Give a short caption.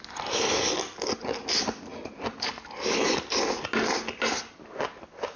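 Close-miked eating sounds: chewing and slurping soybean sprouts from a seafood soup, with many small wet clicks.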